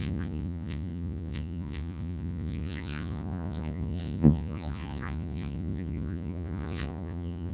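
Canoe being paddled: small paddle splashes and drips over a low steady rumble, with one sharp knock about halfway through.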